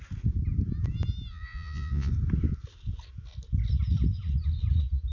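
Wind buffeting the microphone in gusts, with a short animal call lasting about a second, about a second in.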